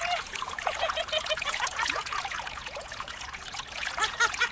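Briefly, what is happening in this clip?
Thin stream of water pouring onto a plastic toy and splashing into a shallow basin of water.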